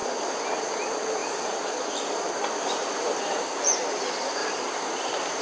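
Steady insect chorus of several even, high tones, over a constant background hum, with a few faint, short bird chirps now and then.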